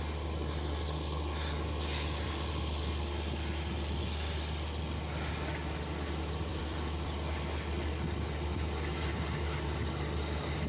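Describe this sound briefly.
WDG3A diesel-electric locomotive's ALCO 251 sixteen-cylinder engine running under load as it pulls the train out.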